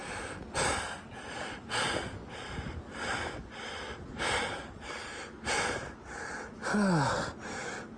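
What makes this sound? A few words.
breathing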